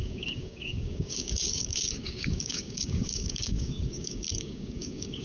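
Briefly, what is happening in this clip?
Nylon cast net being handled, its mesh rustling and crackling in irregular sharp clicks as fish are picked out of it by hand.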